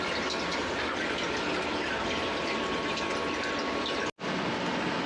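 Honing oil trickling and dripping inside a Sunnen SV-30 CNC vertical hone, over a steady machine hum. The sound drops out for an instant about four seconds in.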